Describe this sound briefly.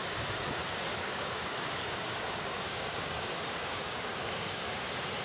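Gullfoss waterfall: a steady, unbroken rush of a large volume of water pouring over the falls into the gorge.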